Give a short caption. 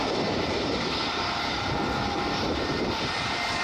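Airliner engines running steadily, a loud rushing noise with a thin whine in it, under gusty wind on the microphone.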